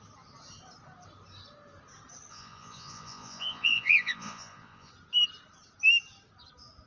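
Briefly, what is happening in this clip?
White-rumped shama singing.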